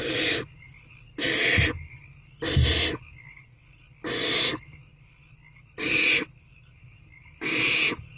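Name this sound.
barn owlet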